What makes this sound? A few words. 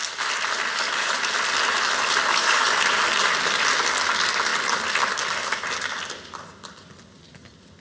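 applause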